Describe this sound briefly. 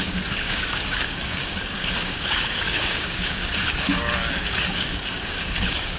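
Water gurgling and splashing faintly against a sea kayak's hull, muffled by a waterproof action-camera housing, with a low rumble swelling now and then.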